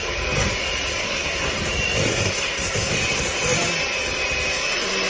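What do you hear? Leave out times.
White electric hand mixer running steadily at its lowest setting, a thin motor whine over the beaters churning cream cheese frosting in a glass bowl.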